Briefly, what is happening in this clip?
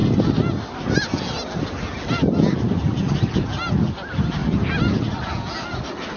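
A flock of snow geese calling without pause: many short, overlapping honks. A gusty low rumble rises and falls beneath them.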